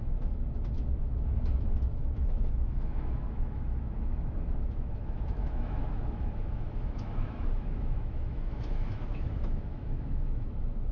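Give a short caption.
VDL city bus driving through town, heard from the driver's cab: a steady low engine and road rumble, with frequent small clicks and rattles from the cab fittings.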